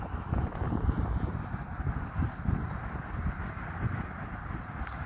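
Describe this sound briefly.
Wind buffeting the phone's microphone, a rough low rumble that swells and drops in uneven gusts.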